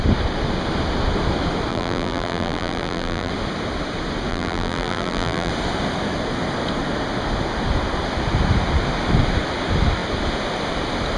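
Sea surf breaking and washing up a sandy beach: a steady rush of water, swelling a little near the end.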